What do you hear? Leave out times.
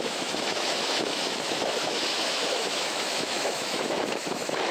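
Rough sea surf breaking and washing against a rock breakwater in a steady, swelling rush, with wind buffeting the microphone.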